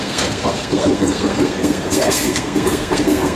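Indian Railways passenger train rolling along a station platform, heard from one of its coaches: wheels clacking unevenly over the rails under a steady low hum and rumble.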